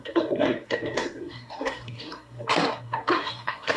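Irregular light clicks and taps of a sheet-metal shield plate being set back onto an all-in-one PC's chassis, with a few louder knocks about three seconds in.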